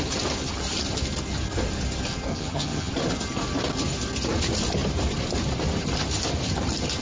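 Aquarium water sloshing and splashing over the tank's rim as the room shakes in an earthquake, with many sharp knocks and clatters throughout.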